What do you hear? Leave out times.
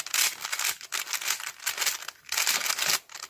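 GAN speedcube being turned by hand.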